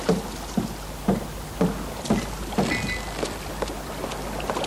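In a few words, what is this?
footsteps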